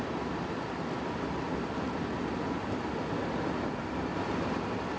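Rimac Nevera electric hypercar at about 260 km/h: a steady roar of wind and tyres with a faint steady whine, the car still gaining speed under part throttle.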